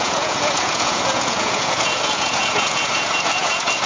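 Steady loud running of the engines of the vehicles following a bullock-cart race, mixed with wind noise and shouting voices. About halfway through, a high, evenly pulsed beeping joins in.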